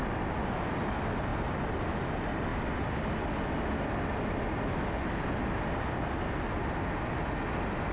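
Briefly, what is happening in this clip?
Steady road, tyre and wind noise of a car being driven.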